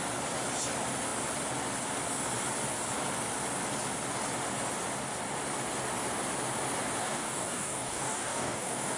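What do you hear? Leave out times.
An airbrush spraying paint with a steady hiss, over a steady low hum.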